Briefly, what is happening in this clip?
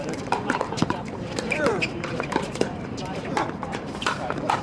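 Pickleball paddles striking the plastic ball: sharp pops, irregular and frequent, from the rally on this court and from play on neighbouring courts, over a background of distant voices.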